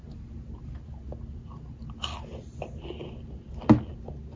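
A child chewing and crunching a mouthful of Kinder Joy cream with its crispy wafer balls, with small crackles throughout and a sharp click about three and a half seconds in.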